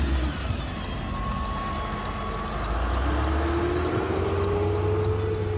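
Low road and engine rumble heard from inside a car in slow traffic. A city bus alongside pulls away, its engine or transmission whine rising slowly in pitch through the second half.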